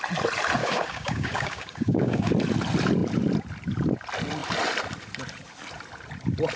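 Splashing and sloshing of shallow muddy paddy water as people wade and grope through the mud by hand, heaviest from about one and a half to four seconds in.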